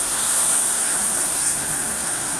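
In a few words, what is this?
ocean waves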